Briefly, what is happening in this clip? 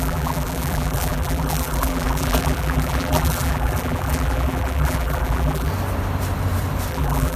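Open-air ambience over a grass field.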